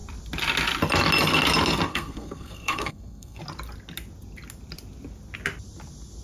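Water poured from a glass bottle over ice cubes in a glass mug, splashing and clinking loudly for about a second and a half, then a short second splash, followed by scattered small clicks and ticks as the ice settles and cracks.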